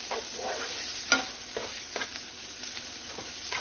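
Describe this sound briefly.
Diced onions, tomatoes and habanero pepper sizzling in a little cooking oil in a non-stick frying pan, with a spatula scraping and tapping against the pan as they are stirred.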